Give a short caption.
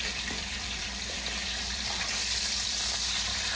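Two steaks sizzling in hot oil in a frying pan, both freshly flipped.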